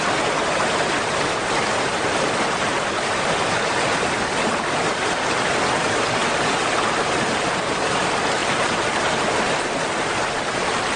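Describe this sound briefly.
Heavy rain, a steady hiss that does not change.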